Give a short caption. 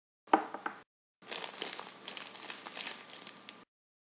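Short bursts of crinkling and rustling, with silent gaps between them, as dried cannabis is broken up and packed into a pipe bowl.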